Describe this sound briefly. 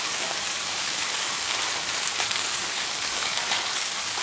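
Steady rain falling, an even hiss with scattered faint ticks of individual drops.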